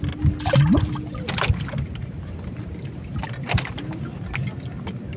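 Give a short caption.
Fishing line and tackle being handled in a small boat: a few light knocks and rustles.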